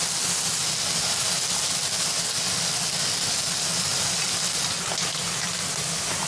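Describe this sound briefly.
Diced chicken breast and garlic sizzling in oil and butter in a non-stick frying pan, a steady frying hiss.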